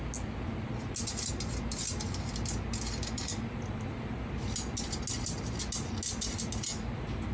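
Hands unscrewing nylon nuts from the studs of a metal antenna adapter plate, with scattered small clicks and taps of the hardware, and a brief rustling noise near the end.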